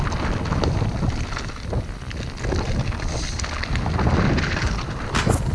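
Wind rumbling on an action camera's microphone as a Specialized Enduro Comp mountain bike rolls down rocky singletrack, with the rattle and clatter of tyres and bike over loose stones. A few sharper knocks come near the end.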